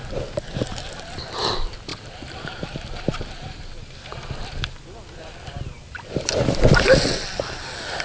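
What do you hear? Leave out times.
A low rumble of wind on the microphone.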